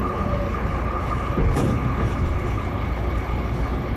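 Running sound inside a Tokyu 5050 series commuter train car: a steady rumble of wheels and running gear under a steady high whine. A single sharp knock comes a little under two seconds in.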